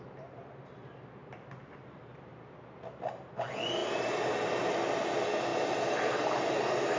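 Electric hand mixer switched on about halfway through, after a couple of clicks, its motor running steadily as the beaters whisk homemade bar soap batter of oil, lye and lemon vinegar to bring it to trace.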